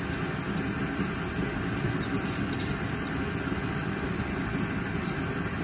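Steady low rumbling background noise, like a fan or other machine running, with a few faint small clicks near the middle.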